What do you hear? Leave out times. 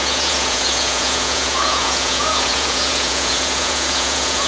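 Birds chirping again and again in short, high calls over steady outdoor background noise.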